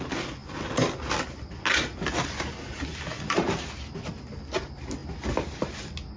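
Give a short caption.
Cardboard packaging being handled and unpacked: scraping, rustling and tapping of cardboard box inserts.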